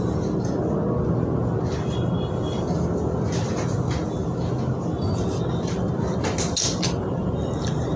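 Low steady room noise with a few faint clicks and one sharp click about seven seconds in.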